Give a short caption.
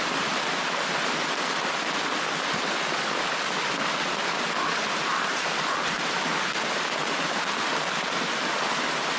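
Heavy rain falling steadily.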